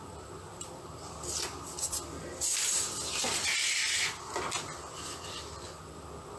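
Card stock and paper being handled by hand: a few short papery rustles and scrapes, the two loudest about two and a half and three and a half seconds in, followed by a couple of light taps.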